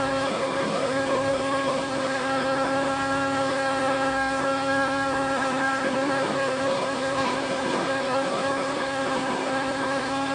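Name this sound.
incubator fan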